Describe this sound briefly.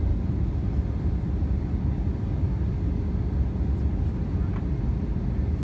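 Airbus A320 cabin noise on final approach: a steady low rumble of the jet engines and airflow, heard inside the cabin beside the wing.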